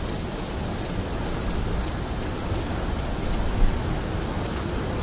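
Night-time insect chorus: a steady, high-pitched trill with short chirps repeating about three times a second over it.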